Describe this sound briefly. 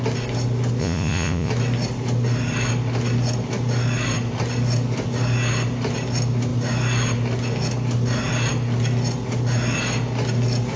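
Old Atlas metal shaper running a light skim cut: steady motor hum under a repeating clatter with each stroke of the ram as the cutter planes the bottom of a steam-engine box bed.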